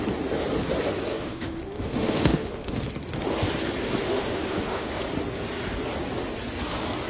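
Steady rushing noise of wind on a phone microphone while walking, with handling rustles and a single sharp knock about two seconds in.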